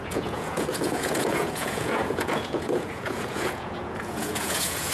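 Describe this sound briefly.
Cardboard box and white foam packaging being handled: irregular taps, knocks and rubbing as the foam insert is lifted out and the box is set down on the table.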